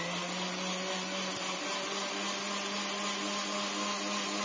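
Electric kitchen mixer grinder running at a steady speed, blending a jar of biscuits and milk into a liquid. The motor hum climbs in pitch briefly at the start as it comes up to speed, then holds level.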